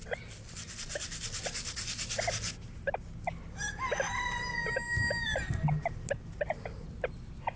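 A rooster crowing once, about three and a half seconds in: one long call held level and then dropping at the end. Chickens make short clucking calls throughout.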